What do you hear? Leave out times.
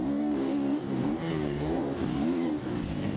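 Motocross bike engine at racing pace, heard from the rider's onboard camera. Its pitch rises and falls constantly as the throttle is worked through the track's corners and straights.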